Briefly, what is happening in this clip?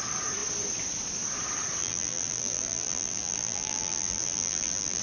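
A summer cicada chorus: a steady, high-pitched drone that never lets up.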